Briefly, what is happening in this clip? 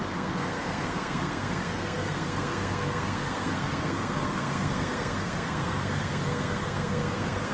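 Drying blowers of a Rohé California C45 E2 rollover car wash running. A steady rush of air with a faint, constant mid-pitched hum.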